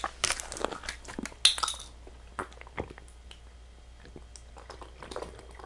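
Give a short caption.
A person chewing and biting into chicken, with irregular crunches and clicks.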